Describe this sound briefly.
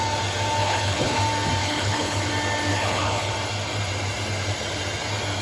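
Woodworking CNC router running with its spindle whining steadily as it cuts plywood, over the constant hum and rush of its dust extraction.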